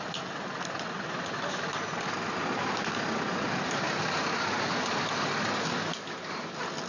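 Street traffic: car engines running in slow traffic, with a scatter of sharp clicks. The steady noise swells in the middle and drops off suddenly about six seconds in.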